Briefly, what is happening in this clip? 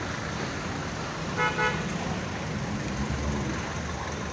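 Sirens and horns of vintage vehicles passing slowly.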